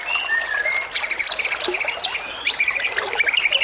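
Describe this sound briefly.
A mix of small songbirds singing: rapid trills, chirps and short whistled phrases, one after another, over a steady rush of running water.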